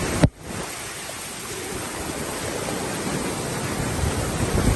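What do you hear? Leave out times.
Floodwater rushing down a street in a steady, loud wash of water noise, with rain falling.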